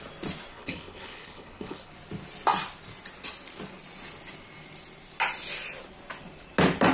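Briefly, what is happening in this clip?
Eating sounds at a table: a metal spoon clinking and scraping in bowls, and plastic plates and bowls knocking. Scattered small clicks throughout.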